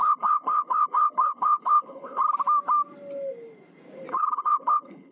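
Recorded zebra dove lure call. It is a rapid run of short staccato cooing notes, about five a second, that comes in three bursts, over a lower drawn-out coo that falls away near the middle.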